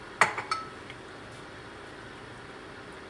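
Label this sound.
fork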